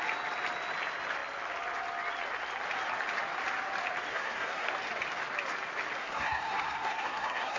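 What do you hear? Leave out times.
A large golf gallery applauding steadily and without let-up, with scattered whoops and whistles rising above the clapping.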